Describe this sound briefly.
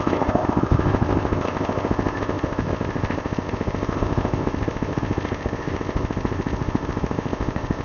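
Modified Coleman BT200X mini bike's engine running steadily under way.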